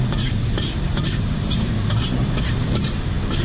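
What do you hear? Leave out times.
Metal ladle scraping and clinking against a wok as pad thai noodles are stir-fried, with a steady sizzle of frying. A steady low hum runs underneath.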